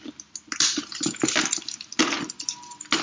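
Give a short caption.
Metal snap-hook clasps on a leather bag strap clicking and clinking in scattered short clicks as the strap pieces are handled and clipped together.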